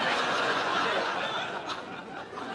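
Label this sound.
audience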